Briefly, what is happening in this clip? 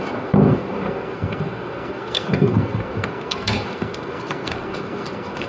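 A knife scraping and picking at a boiled bear skull.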